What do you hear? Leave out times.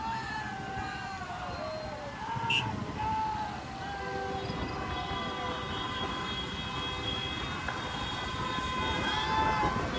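Several vehicle horns sounding at once, held and overlapping at different pitches, with voices shouting over them.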